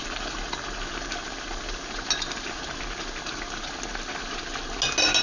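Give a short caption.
Chicken caldereta sauce simmering and bubbling in a pan while a wooden spatula stirs it, scraping and knocking against the pan now and then.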